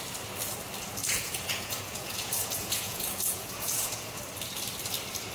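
Light rain falling: a soft steady hiss with irregular, separate drops and drips striking close by.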